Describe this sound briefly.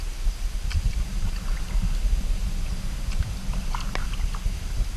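Kayak being paddled across calm water: scattered short splashes and drips from the paddle over a steady low rumble.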